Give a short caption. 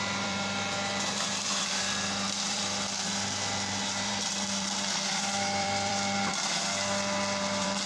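A 3 HP commercial gravy machine running steadily with a constant electric-motor hum as whole onions are pushed down its feed hole with a wooden pusher and ground to paste. A few brief knocks stand out.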